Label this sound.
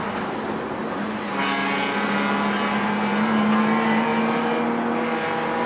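car engine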